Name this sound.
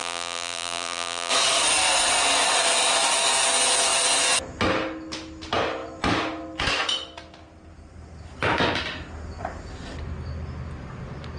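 angle grinder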